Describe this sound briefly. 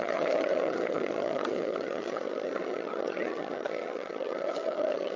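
Indistinct voices over a steady background din, with no clear words.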